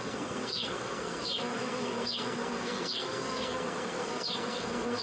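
Steady buzzing hum of a strong honeybee colony over an open hive. Over it, a short high chirp repeats a little more than once a second.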